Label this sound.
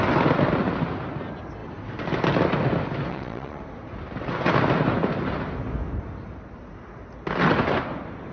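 fireworks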